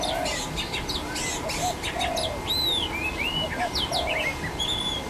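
Spotted dove cooing in short, low, soft notes, while other birds chirp and give short arching whistles higher up.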